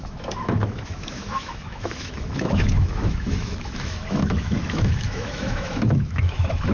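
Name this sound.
wind and water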